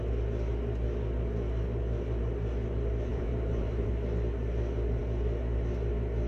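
A steady low hum, like a machine running in the room, holding the same level throughout with nothing else happening.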